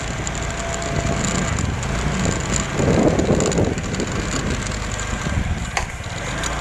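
Motorcycle engine running while riding, with a steady low rumble and wind on the microphone; a louder rush of noise about two and a half seconds in and a sharp knock about five and a half seconds in.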